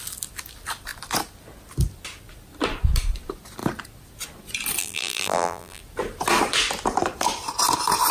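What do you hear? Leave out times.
Hands squeezing, pulling and stretching soft modelling clay and slime, making sticky crackling and tearing sounds in bursts.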